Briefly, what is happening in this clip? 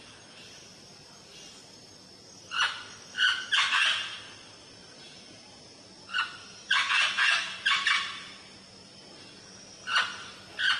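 Parrot squawking.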